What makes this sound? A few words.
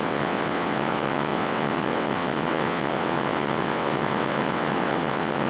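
river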